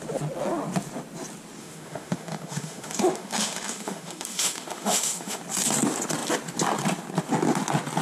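Cardboard box being handled and its lid worked open: irregular taps, scrapes and rustles of cardboard, loudest about two-thirds of the way through.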